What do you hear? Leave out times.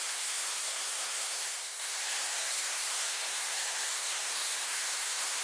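Waterfall cascading down a steep rock face: a loud, steady rush of water.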